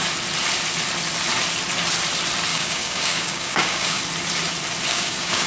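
Ground-meat and tomato sauce sizzling steadily in a frying pan while being stirred and scraped with a slotted spatula, with one sharp knock of the spatula against the pan about three and a half seconds in.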